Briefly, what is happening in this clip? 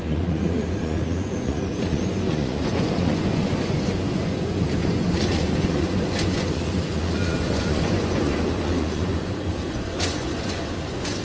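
TFS low-floor tram running past close by: a steady low rumble that swells as it draws level.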